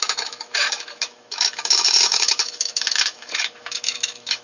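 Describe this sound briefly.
Small metal clicks, clinks and scrapes as slip-joint pliers work standoffs and screws loose from a circuit board on a sheet-steel mounting plate, with parts rattling against the plate. A faint steady hum runs underneath.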